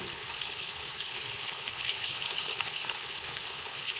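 Onions and tomatoes frying in oil in a metal kadhai: a steady sizzling hiss with scattered small crackles.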